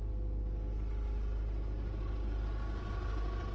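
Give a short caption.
JCB 802 mini excavator's diesel engine running steadily, heard from inside the cab while the boom and log grab are worked.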